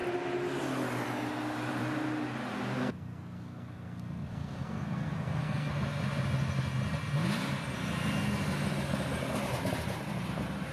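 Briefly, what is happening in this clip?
Straight-piped 6.2-litre LS3 V8 in a widebody BMW E46 328i accelerating hard on track, its pitch climbing with each gear and dropping at the shifts and as it passes.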